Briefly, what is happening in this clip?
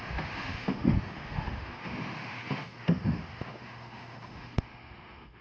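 Water spraying from a garden hose nozzle and splashing in a plastic paddling pool as a German Shepherd snaps at the stream, with wind gusting on the microphone.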